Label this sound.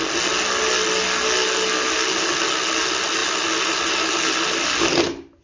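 power tool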